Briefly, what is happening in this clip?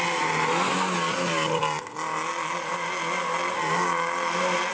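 Rally car engine revving hard, its pitch climbing and dropping again and again as the car drives the stage, with a few abrupt changes in the sound.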